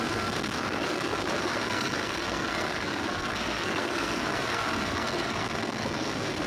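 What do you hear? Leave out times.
Heavy-lift sky-crane cargo helicopter hovering close overhead with a load slung on a long line. Its turbines and rotor make a loud, steady din with a high whine running through it, and the rotor downwash buffets the microphone.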